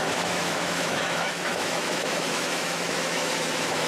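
Caterpillar 345C L long-reach excavator's six-cylinder diesel running steadily under a continuous hiss. Concrete crunches in the demolition jaws near the start and again about one and a half seconds in.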